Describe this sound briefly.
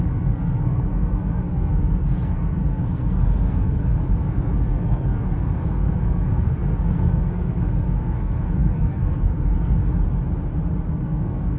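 Steady in-cabin drive noise of a 2002 Lexus IS300 cruising along the road: a low rumble of tyres and road mixed with the hum of its 3.0-litre inline-six (2JZ-GE).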